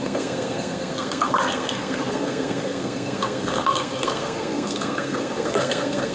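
Milky tea poured from a metal pot through a plastic tea strainer into a mug: a faint trickle and drip of liquid, with a few light clicks.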